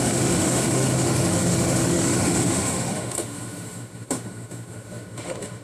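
Electric domestic sewing machine stitching a seam through fabric, running steadily for about three seconds, then slowing and stopping. Two sharp clicks follow a second apart.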